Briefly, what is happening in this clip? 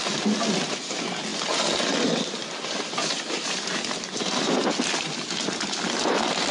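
Fiberglass insulation batts and house wrap rustling and crinkling as they are handled and shoved into place, in irregular louder bursts.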